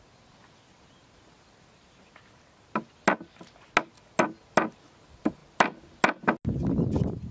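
Cleaver chopping raw fish on a wooden chopping block: about nine sharp chops in three seconds, after a quiet start. Near the end, about a second of low rumbling noise.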